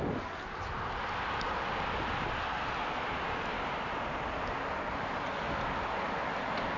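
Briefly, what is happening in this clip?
Steady rush of wind on the microphone of a camera carried on a moving bicycle, mixed with passing car traffic on the road.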